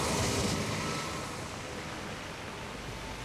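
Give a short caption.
A passenger train passing.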